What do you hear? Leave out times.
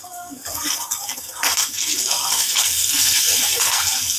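Sardine-and-egg omelette frying in oil in a nonstick pan.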